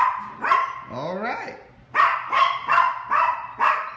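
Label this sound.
dog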